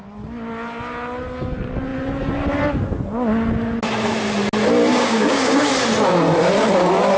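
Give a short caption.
Ford Escort Mk2 rally car engines revving hard and changing gear, the pitch rising and falling with the throttle, as several cars in turn take corners at racing speed.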